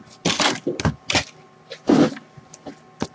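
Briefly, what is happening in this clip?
Cardboard box of 2019-20 Upper Deck Synergy hockey card packs being opened and its foil packs handled and torn open: scattered crinkles and clicks.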